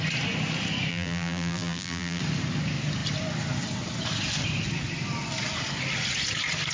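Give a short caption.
Water splashing, trickling and dripping as hands work in a clay jar of water, in bursts of many small splashes.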